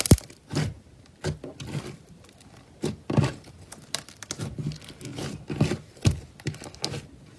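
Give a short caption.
Slime with modelling clay worked into it being kneaded, folded and pressed by hand, giving sticky squishing and crackling sounds.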